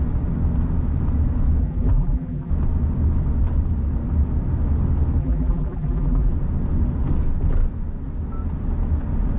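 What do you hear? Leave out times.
Car driving slowly, a steady low rumble of road and engine noise.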